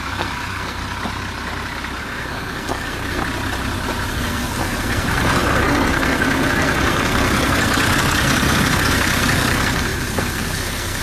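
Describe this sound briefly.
Isuzu Journey bus's TD42 straight-six diesel idling steadily, with a few light knocks.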